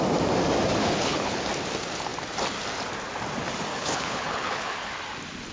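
Surf breaking and washing on a shingle beach, with wind on the microphone; loudest at the start, then fading over the next couple of seconds.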